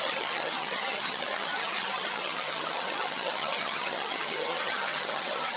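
Steady, even outdoor background hiss with a few faint, high bird chirps in the first few seconds; no cuckoo call is heard.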